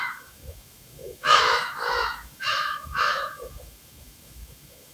Soundscapes > Nature
Ravens in Redwoods Forest, Caws, Wings Batting, Spectral Isolated
Ravens flying in the Redwoods of Humboldt County, California. Cleaned up and honed in on the sounds using Izotope RX and Reaper.
atmosphere, soundscape, birdsong, wildlife, birdsounds, field-recording, spring, ravens, ambience, caws, fall, birds, redwoods, forest, echo, animal-sounds, raven, natural, echos, animal, wings, flying, caw, flutter, tweet, bird, nature, animals, ambient, woods